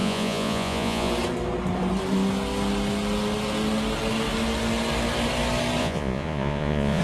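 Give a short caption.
Car engine under hard acceleration in a drag race, heard from inside the cabin. It holds steady.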